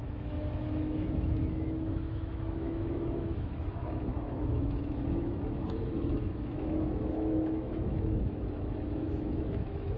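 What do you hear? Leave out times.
Car engines running steadily, their pitch drifting slightly, over a low rumble.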